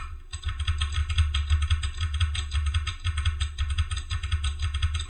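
Rapid keystrokes on a computer keyboard, typing a long string of hex digits into a command line, over a steady low hum.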